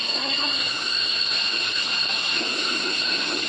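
F-15DJ Eagle's twin F100 turbofan engines at taxi power: a steady high whine over a rushing hiss.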